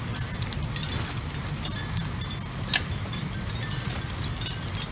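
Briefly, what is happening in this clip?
Scattered short, high chirps and ticks of small birds over a steady low hum.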